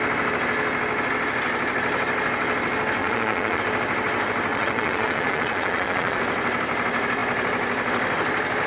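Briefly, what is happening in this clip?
Farm tractor engine running steadily and loud, heard from the driver's seat.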